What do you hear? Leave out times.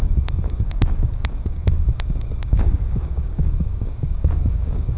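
Deep, low drone of a suspense film soundtrack.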